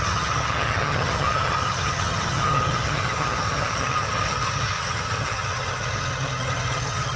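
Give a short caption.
Massey Ferguson 240's three-cylinder diesel engine running steadily under load while pulling a fully loaded trolley.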